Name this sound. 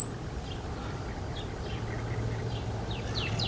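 songbird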